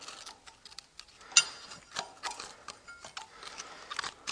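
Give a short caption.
Metal clinks, taps and scrapes as a spanner and a loose exhaust manifold gasket are worked off the manifold studs of an old tractor engine block.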